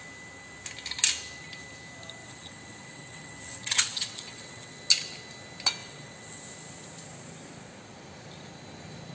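Sharp metallic clicks and clinks as parts and tools are handled against a car's alloy manual gearbox casing: one about a second in, then three more close together a little past the middle, over steady background noise.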